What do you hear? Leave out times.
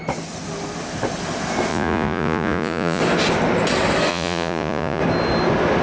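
Nathan K5LA horn on an NJ Transit ALP-45DP locomotive blowing a series of blasts for the grade crossings.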